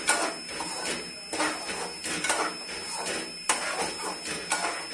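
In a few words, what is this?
spoon and wok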